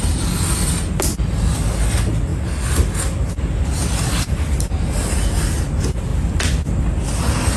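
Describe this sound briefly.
Snap-off utility knife drawn through leather along a steel ruler on a cutting mat: repeated short scraping cuts, with a few sharp clicks over a steady low hum.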